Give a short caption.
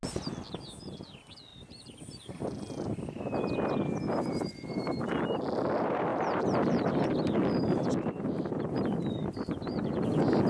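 Wind buffeting the microphone in an open field, gusting and growing louder.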